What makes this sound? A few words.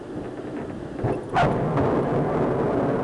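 glider landing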